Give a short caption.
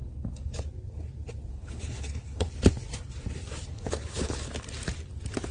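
Packaging being handled in an opened cardboard box: plastic wrapping crinkling with many sharp clicks and knocks over a low handling rumble.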